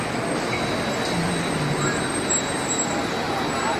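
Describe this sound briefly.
Steady outdoor city ambience: a constant hum of road traffic with faint chatter of distant voices.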